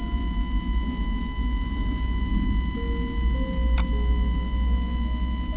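Steady low electrical hum with background hiss and a faint high, even whine, with a few faint soft notes drifting through. A single soft click about three and a half seconds in.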